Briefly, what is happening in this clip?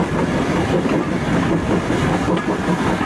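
Heritage railway passenger carriage running along the line, heard from aboard: a steady rumble with wheels clicking and rattling over the track.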